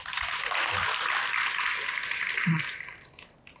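Studio audience applauding, tapering off and fading out about three seconds in.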